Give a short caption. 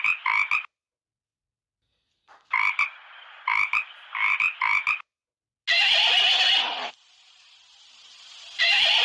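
A frog croaking in two bouts of about four quick croaks each, with a short silence between.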